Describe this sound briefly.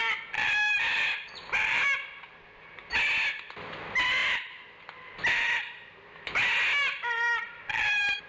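Cockatoo screeching.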